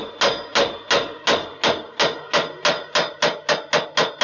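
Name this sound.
hammer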